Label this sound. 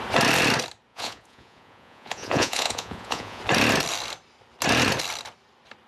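chainsaw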